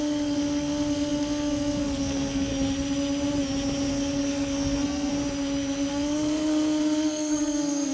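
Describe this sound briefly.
Electric motors and propellers of a Spidex multirotor drone, heard from its onboard camera, humming steadily with the pitch shifting slightly as the throttle changes.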